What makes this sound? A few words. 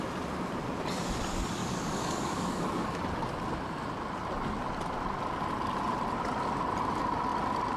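bus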